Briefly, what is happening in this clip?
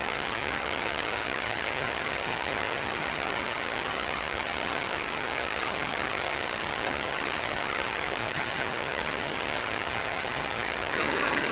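A shallow mountain river rushing steadily over a rocky riffle.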